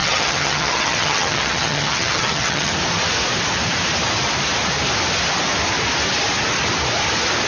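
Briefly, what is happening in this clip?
Loud, steady hiss of static-like noise.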